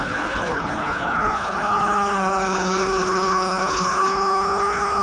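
Radio-controlled racing boat's small engine running flat out at high revs as the boat speeds across the water. Its pitch dips slightly about a second in, then holds steady.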